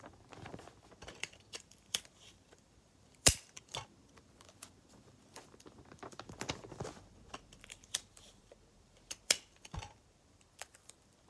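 Clear sticky tape being pulled, torn and pressed onto a paper squishy: crinkling rustles of paper and tape with scattered sharp clicks, the loudest about three and a half seconds in.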